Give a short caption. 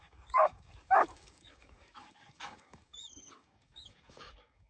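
Dogs barking in three bursts of about five sharp barks each.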